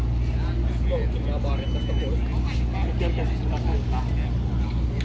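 Open-air market ambience: a steady low rumble with faint, indistinct voices of people nearby, and a short high beep about one and a half seconds in.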